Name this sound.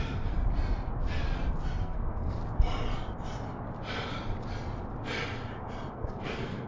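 breathing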